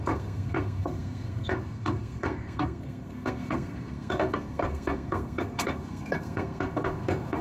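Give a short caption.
Heavy meat cleaver chopping mutton on a wooden log chopping block.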